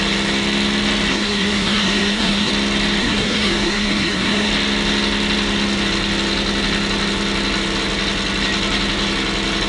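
Lancia Stratos rally car's engine idling steadily, holding an even pitch without revving.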